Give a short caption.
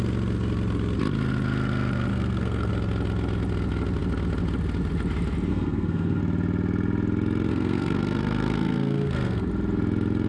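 Harley-Davidson V-twin touring motorcycle riding hard.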